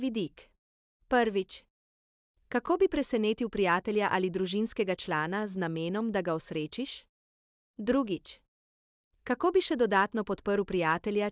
Speech > Solo speech
4. VESELJE - Socialni vidik
women, speech, questions, emotions, cards, happiness. The sounds were created using the WooTechy VoxDo app, where we converted the text with questions into an audio recording.
women, speech, happiness, cards, emotions, questions